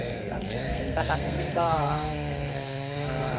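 A man talking over the steady low hum of a small engine running continuously.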